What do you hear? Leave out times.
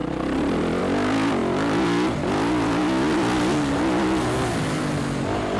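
Motocross motorcycle engine heard from the rider's onboard camera, revving up and down as the bike rides a dirt track.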